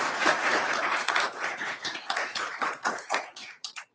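Applause from a small seated audience of graduates, dense at first, thinning to a few scattered claps and stopping about four seconds in.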